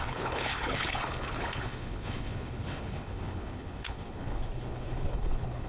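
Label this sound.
river water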